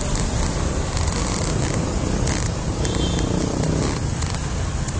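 Steady low rumble of wind and road noise from riding a bicycle along a city street.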